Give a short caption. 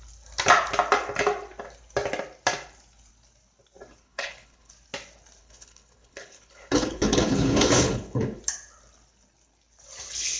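Blended potato-and-kale soup pouring from a blender jar into a saucepan.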